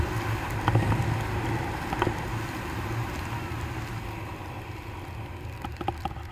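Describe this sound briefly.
Wind rushing steadily over an action camera's microphone in tandem paraglider flight.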